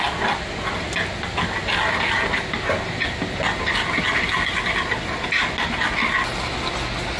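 A spoon stirring a thick mayonnaise-based sauce in a glass bowl: irregular soft scrapes and light clinks against the glass, stopping about a second before the end.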